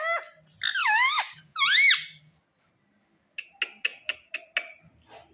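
Male rose-ringed parakeet (Indian ringneck) giving three squeaky calls that swoop down and back up in pitch. About a second later comes a quick run of about eight sharp clicks.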